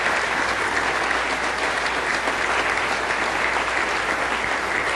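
Church congregation applauding: many hands clapping densely and steadily in welcome.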